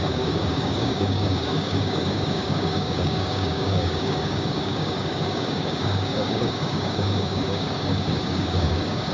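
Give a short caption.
Rice extruder running steadily: a loud continuous machine drone with a steady high whine over it.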